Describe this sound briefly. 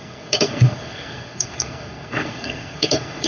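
Computer mouse clicks.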